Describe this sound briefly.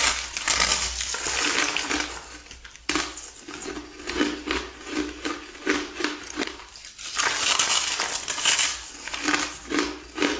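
Close-miked biting and chewing of a large chunk of packed crunchy ice: dense crisp crunching and crackling with each bite and chew, over a faint low hum.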